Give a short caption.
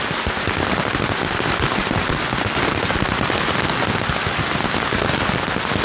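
Steady rain falling through forest foliage onto rocks: a constant hiss packed with a dense patter of individual drops.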